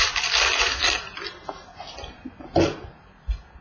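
Trading cards being handled on a table: a dry rustling and sliding for about the first second and a half, then a few light taps, with one sharper click a little before three seconds in.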